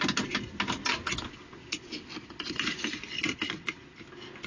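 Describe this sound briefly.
Irregular metallic clinks, rattles and scrapes of hands working at an inverter's battery cable terminals, handling the heavy cables, terminal hardware and a black terminal cap.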